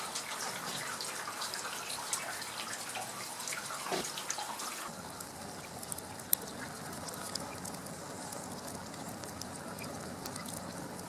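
Wood fire burning in a homemade rocket-stove foundry furnace: a low, steady rush with scattered sharp crackles.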